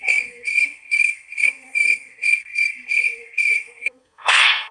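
Cricket-like chirping: a steady high trill pulsing two or three times a second, which stops about four seconds in. A short, loud burst of noise follows near the end.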